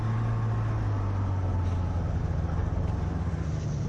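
Snowmobile engine running steadily under way, heard from on board the machine, with a strong low drone.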